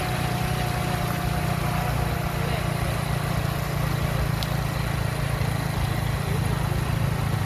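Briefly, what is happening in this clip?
Steady rumble of a motorbike ride: the engine running at an even pace, with road and wind noise on the microphone.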